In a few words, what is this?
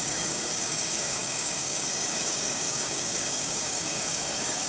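gas torch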